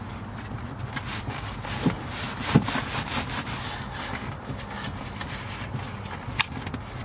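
Hands rubbing and smoothing a fabric seat cover stretched over a truck seat: a continual scuffing and rustling of cloth, with a couple of sharper knocks about two and a half seconds in and near the end.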